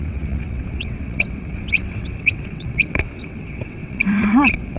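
Chick peeping: a run of short, high, falling peeps about every half second. Near the end comes a lower, rising cluck from the hen sitting on the eggs, and there is a single sharp click just after the middle.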